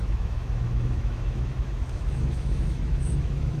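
Inside the cabin of a MK4 Volkswagen with the ALH 1.9 TDI four-cylinder turbodiesel: a steady low engine drone and road rumble as the car pulls in second gear at about 2,000 rpm. The 4-speed automatic is coded to its lower, economy shift points.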